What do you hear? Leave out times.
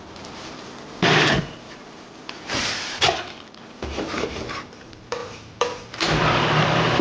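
Kitchen handling sounds: a string of clicks, clatters and short rushing bursts from a food processor's lid and bowl being worked.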